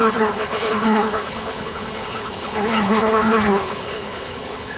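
A flying insect buzzing close to the microphone, twice: once at the start and again about three seconds in, its pitch wavering as it moves.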